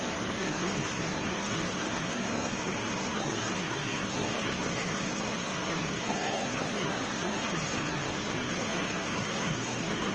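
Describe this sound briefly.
Many two-stroke Vespa scooters idling together in a loud, steady din, with no single engine standing out.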